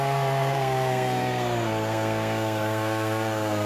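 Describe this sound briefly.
A power tool's motor running at high speed.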